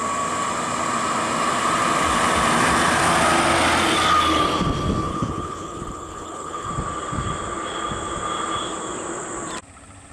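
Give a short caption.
Large diesel bus engines running as buses drive up and pass close by, the sound swelling as each nears.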